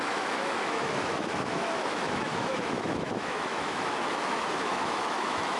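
Sea surf breaking and washing up a sandy beach in a steady, loud rush.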